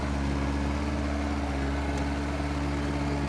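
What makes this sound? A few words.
backhoe loader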